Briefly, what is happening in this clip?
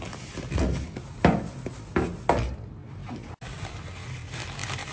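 Breadcrumbs pouring from a crinkling plastic bag onto a stainless steel tray.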